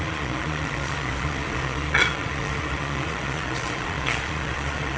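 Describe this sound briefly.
Steady low background hum in the kitchen.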